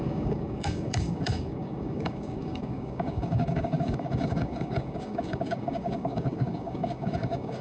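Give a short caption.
Small, sharp metal clicks and taps from tweezers and a precision screwdriver working a phone's steel connector shield and its tiny screws, in three quick clusters of two or three clicks each. Later a run of faint, rapid ticks and light scratching follows.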